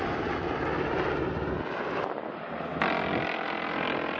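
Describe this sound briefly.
Black Hawk-type military helicopter flying overhead, its rotors and engines running continuously as it passes.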